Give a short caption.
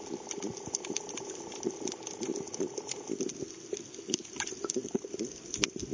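Underwater sound picked up by a submerged camera: a dense, muffled rumbling and churning of water and bubbles with many small clicks, over a faint steady high whine.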